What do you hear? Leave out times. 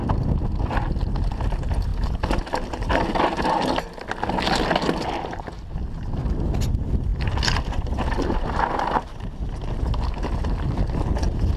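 Mountain bike riding down a rocky dirt trail: tyres rolling over loose stones while the bike rattles and knocks over the bumps. Wind buffets the microphone throughout.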